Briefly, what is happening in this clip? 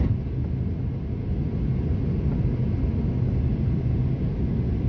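Steady cabin drone of an Airbus A330 airliner on approach, heard from inside the passenger cabin: engine and airflow noise with a low, even hum.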